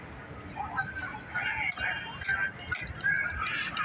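Short bird calls and chirps over outdoor background noise, with faint voices in the distance.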